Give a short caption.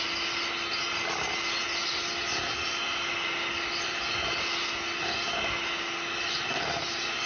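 Electric hand mixer running steadily, its beaters whipping dalgona coffee mixture that is not yet stiff, with occasional knocks.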